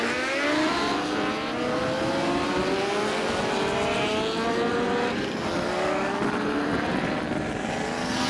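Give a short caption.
A pack of racing motorcycles accelerating away together, many engines revving at once. Their overlapping pitches climb again and again as the bikes shift up, and later settle into a steadier engine note.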